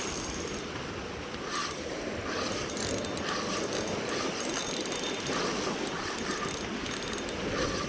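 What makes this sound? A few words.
surf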